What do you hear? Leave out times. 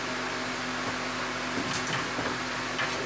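A wooden yardstick knocking and scraping against a sign board on the wall as it is handled into place: a few short, sharp knocks.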